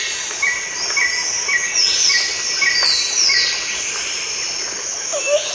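Recorded nature ambience of insects and birds: a steady high insect trill with short chirps repeating about twice a second and a few falling calls over it. A quick series of lower calls starts near the end.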